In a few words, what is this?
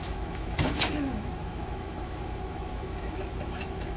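room hum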